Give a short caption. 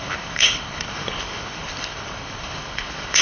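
Thin carbon-fibre drone frame plates clicking against each other and the table as they are handled.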